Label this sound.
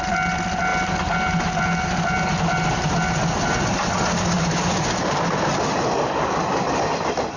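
steam locomotive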